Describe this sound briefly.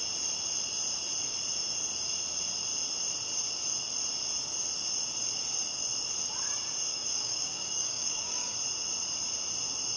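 A steady nighttime chorus of crickets trilling, with a few faint, brief calls over it.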